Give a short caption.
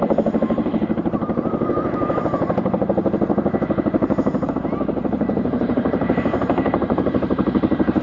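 Boeing CH-47F Chinook tandem-rotor helicopter in low, slow flight.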